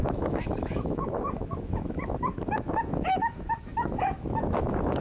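A dog whining and yipping: a quick string of short, high-pitched notes lasting about three seconds, over wind noise on the microphone.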